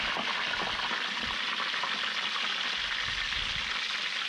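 Squid deep-frying in a lidded pot of hot oil on a portable gas stove: a steady, dense sizzle full of fine crackles.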